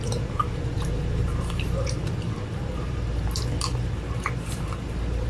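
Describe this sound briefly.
Close-up chewing and mouth sounds of someone eating breaded corn dogs.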